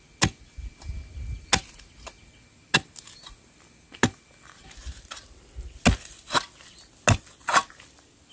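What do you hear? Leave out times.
Wood being chopped with a blade.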